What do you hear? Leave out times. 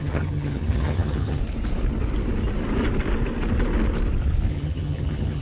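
Mountain bike rolling fast down a dirt singletrack: knobby tyres rumbling over dirt and leaf litter, with small rattles and clicks from the bike. Wind buffets the microphone throughout, keeping the low rumble heavy.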